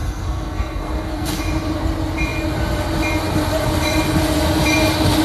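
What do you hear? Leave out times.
Shoreline East push-pull commuter train pulling into the station with its cab car leading. It rumbles louder and louder as it nears.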